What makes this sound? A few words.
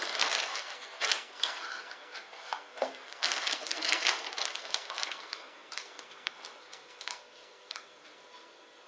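plastic bag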